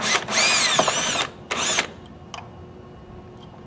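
Cordless drill with a screwdriver bit backing out a gear-plate screw. It gives a short blip, then runs for about a second with its motor speed wavering, then a last short burst, all within the first two seconds.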